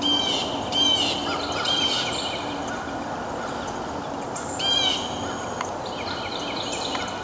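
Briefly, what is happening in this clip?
Songbirds calling in woodland: several short bursts of quick, falling high notes and a few single chirps over a steady background hiss, with two faint clicks.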